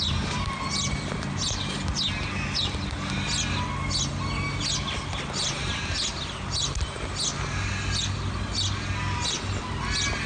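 Birds chirping: quick, high falling chirps repeated several times a second, with some lower calls among them, over a low steady hum. A single sharp knock sounds about six and a half seconds in.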